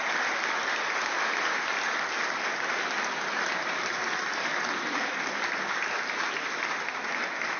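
A small crowd of wedding guests applauding steadily, with dense, continuous clapping.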